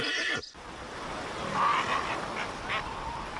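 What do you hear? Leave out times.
Horses neighing.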